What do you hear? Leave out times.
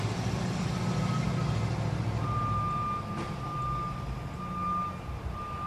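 Truck reversal alarm beeping.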